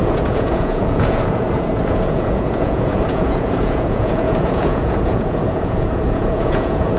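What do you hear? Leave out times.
Toronto subway train running at speed through a tunnel, heard from inside the leading car: a steady rumble of wheels on rail with a steady hum, and scattered sharp clicks from the wheels over rail joints.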